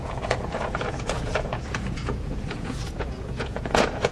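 A sheet of paper rustling and crackling as it is handled and unfolded close to a headset microphone, with a burst of sharper crackles about three and a half seconds in.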